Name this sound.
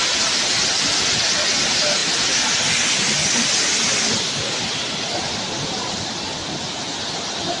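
waterfall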